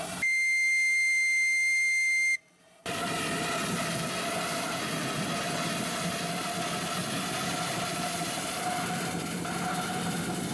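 Steam whistle on a 2-inch-scale Ransomes compound traction engine blown in one steady high-pitched note for about two seconds. After a brief break, the live-steam engine runs on with a steady hiss of steam.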